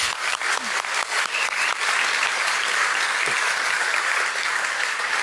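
Large audience applauding: a few separate claps at first, filling out within about two seconds into steady, dense clapping from the whole hall.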